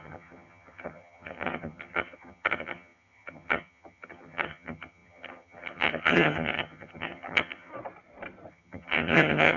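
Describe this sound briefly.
Trampoline mat and springs thudding and creaking in irregular bursts as someone bounces on it.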